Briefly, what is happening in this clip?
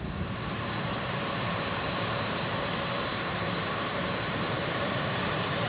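Boeing 767-300ER airliner's jet engines running with a whistling whine over a steady rush.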